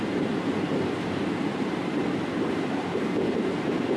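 Steady low hiss of room noise in a lecture room, without speech.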